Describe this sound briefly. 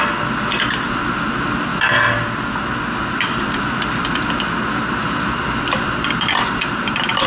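Scattered clicks, taps and knocks as a Morimoto 4x6 LED headlight and its 3D-printed ABS bracket are handled and unbolted on a steel workbench.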